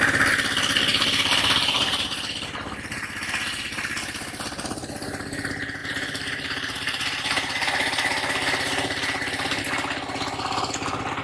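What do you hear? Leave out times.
An engine running steadily at a constant pitch.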